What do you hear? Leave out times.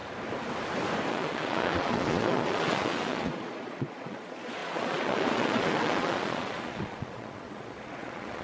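Small waves breaking and washing up a sandy beach.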